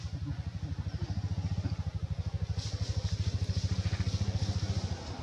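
A small engine running with a rapid, even pulse, growing louder and then dropping off about four and a half seconds in.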